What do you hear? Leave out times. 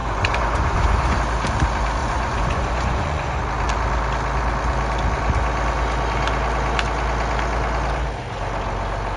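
John Deere loader tractor's engine running as it drives and works its grapple.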